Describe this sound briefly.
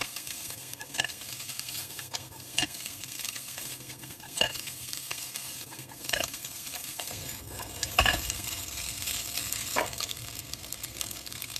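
Fried rice ingredients sizzling in a hot pan while being stirred, with a steady hiss and irregular scrapes and knocks of the utensil against the pan, a few of them louder.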